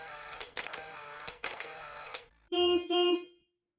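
A loud pitched sound with a wavering pitch and a few sharp clicks for about two and a half seconds. Then come two short honks of a steady pitch, and the sound stops.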